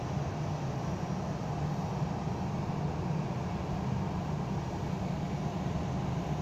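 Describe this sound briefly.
Steady low rumble of jet airliners taxiing, heard through the terminal glass.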